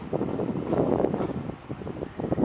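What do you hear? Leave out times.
Railway passenger coaches rolling past slowly, their wheels clacking over rail joints and pointwork in a fast, uneven run of clicks.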